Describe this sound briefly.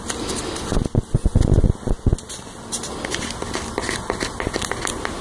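Plastic scraper rubbing steadily over vinyl decal transfer paper, pressing the decal down onto the mixer body.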